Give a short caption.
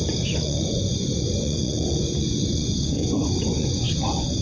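Steady high-pitched chorus of night insects such as crickets, several even trills at once, over a low rumble.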